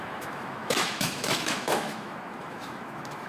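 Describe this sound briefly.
Paintball markers firing.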